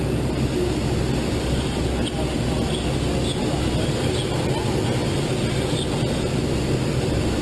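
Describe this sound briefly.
Steady rush of air over a glider's canopy and fuselage in gliding flight, heard inside the cockpit as a loud, even noise with a low rumble.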